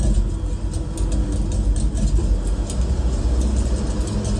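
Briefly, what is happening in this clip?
Batter sizzling on a hot cast-iron takoyaki griddle over a steady low rumble.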